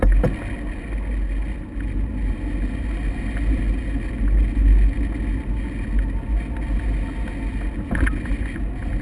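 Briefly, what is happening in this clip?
Wind buffeting the microphone of a camera mounted on a hang glider's wing, with rumble and scattered knocks, as the glider is towed along a grass strip and climbs into the air.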